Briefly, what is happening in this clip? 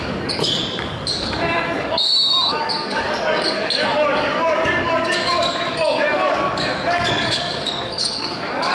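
Indoor basketball game sound in a gym: spectators' voices and calls, and a basketball bouncing on the hardwood court. The sound breaks off and changes abruptly several times as one game clip cuts to the next.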